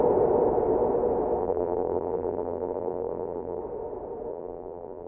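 A sustained, droning tone with a reverberant wash, fading out steadily and evenly until it is faint by the end.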